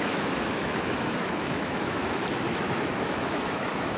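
Steady rushing of a creek's fast water pouring over a low weir and through riffles.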